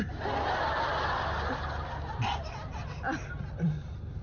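Breathy snickering laughter: one long breathy laugh lasting about two seconds, then a couple of short bursts.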